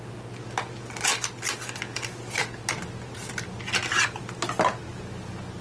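Small cosmetic packaging being handled: scattered light clicks and taps, about a dozen, spread through the few seconds.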